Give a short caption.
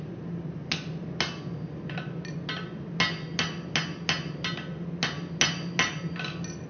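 Hand hammer striking a punch held on a glowing steel billet on an anvil, punching the eye of a hammer head.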